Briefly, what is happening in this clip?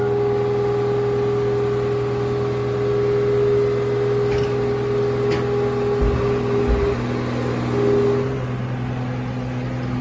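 Heavy machinery runs steadily with a hum and a whine.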